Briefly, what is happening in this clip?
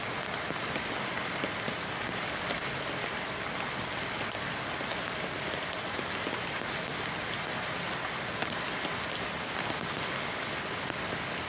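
Steady rain falling, with many scattered drips and taps over a constant high hiss.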